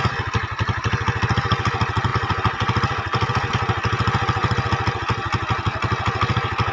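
An engine running steadily with a low, rapid, even chugging beat.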